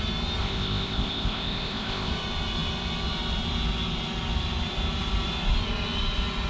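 SYMA X500 quadcopter drone's propellers and motors whining steadily in flight, the pitch wavering slightly.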